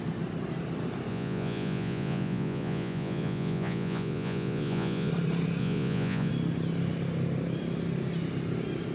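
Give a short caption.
Motor vehicle engine running close by.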